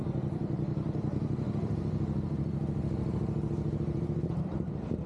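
A nearby engine running steadily with a low hum over the rumble of city street traffic; the hum drops away near the end.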